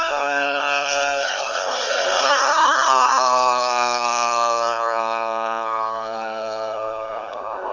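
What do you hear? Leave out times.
Small engine of a radio-controlled Staggerwing biplane running in flight.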